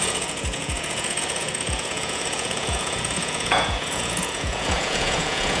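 Electric hand mixer running steadily, its twin wire beaters whisking egg whites and icing sugar in a glass bowl.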